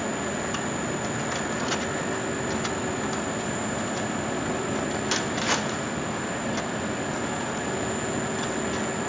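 Steady hum and hiss of running equipment, with a thin high whine over it, and a few light clicks; two sharper clicks come close together about five to five and a half seconds in.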